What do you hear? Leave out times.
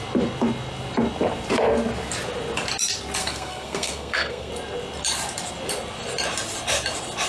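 Wooden chopsticks clicking and scraping against a ceramic rice bowl, in scattered sharp clicks and knocks.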